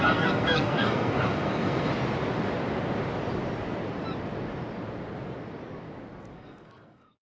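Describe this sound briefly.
Outdoor ambience.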